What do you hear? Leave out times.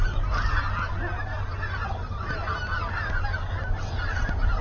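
A large flock of common cranes calling together: a dense, continuous chorus of overlapping trumpeting calls, over a steady low rumble.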